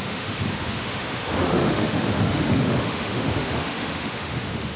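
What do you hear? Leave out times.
Heavy rain pouring in a thunderstorm.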